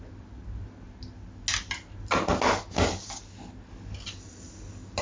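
Metal ladle stirring and clinking against a stainless steel pot of dal, with a run of sharp clinks about two to three seconds in and a few lighter taps around it.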